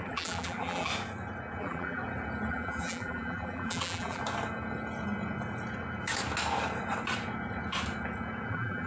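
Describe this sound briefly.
Metal spoon clinking and scraping against a metal cooking pot while shredded jackfruit is stirred.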